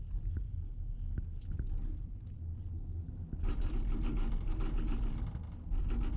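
Cable car gondola riding the haul rope with a steady low rumble, then passing a support tower: about three and a half seconds in, a much louder rapid rattling rumble as the gondola's grip runs over the tower's roller sheaves, dipping briefly midway and cutting off suddenly near the end.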